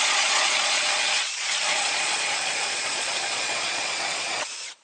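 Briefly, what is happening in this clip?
Makita BDF458 cordless drill spinning a Tonar ice auger as its blades cut into the ice.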